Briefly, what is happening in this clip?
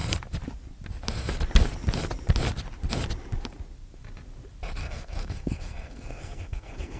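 Pen scratching on paper in quick, irregular strokes as words are written and crossed out. It is faint.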